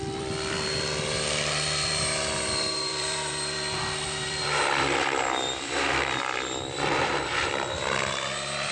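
Align T-REX 700E electric RC helicopter flying, with a steady high whine from its motor and gears. The rotor blades swish loudly as it makes a fast pass about four and a half seconds in, and again, more briefly, a couple of seconds later.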